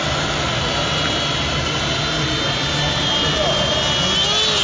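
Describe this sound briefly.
Electric motor and propeller of a small RC foam aerobatic plane whining steadily while it hangs on its prop close by. The whine fades as it flies away.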